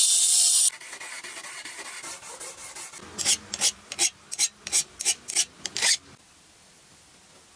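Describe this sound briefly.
Angle grinder grinding a bevel into a steel sword blade, a loud steady grind over the whine of the motor, which sags a little under load.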